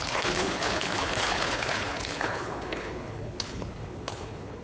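Scattered hand clapping that thins out and fades over the first three seconds, leaving a few isolated claps near the end.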